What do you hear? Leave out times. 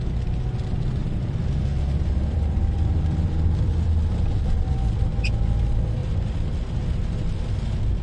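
Car cabin noise while driving in rain.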